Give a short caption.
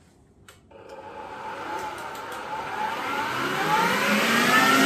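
Electric stand mixer with a wire whisk beating labneh cheese and sugar. A few light clicks come first.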